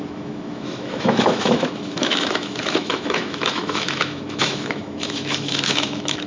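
Paper crinkling and rustling in irregular bursts, starting about half a second in, as a large paper shopping bag is unpacked and a sheet of paper inside it is handled.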